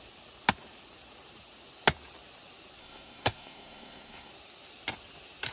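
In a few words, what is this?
clicks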